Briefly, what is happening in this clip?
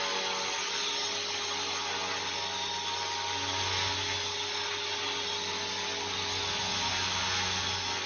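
WLtoys V950 brushless RC helicopter hovering.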